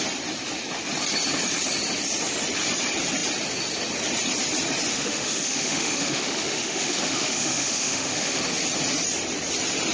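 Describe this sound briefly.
Freight train's cars rolling past on steel wheels close by: a steady rumble on the rails with irregular clacks as the wheels cross rail joints.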